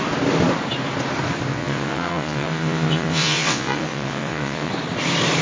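Corded electric hand drill running and boring into a steel tube frame through wire mesh, with two spells of shrill bit-on-metal noise, about halfway and near the end.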